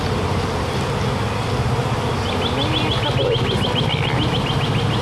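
Steady buzzing hum of honeybees flying around and over an open hive newly stocked from a package. Partway through, a bird trills in the background with a quick run of short, repeated high notes.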